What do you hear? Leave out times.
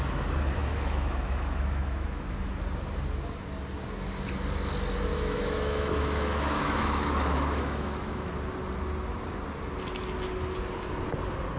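Street traffic: a steady low engine hum with several cars and heavier vehicles passing.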